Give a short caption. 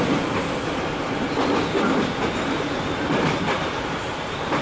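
Tobu 850-series electric railcar (MoHa 854-1) running along the line: a steady rumble of wheels and running gear, with irregular clacks of the wheels over rail joints.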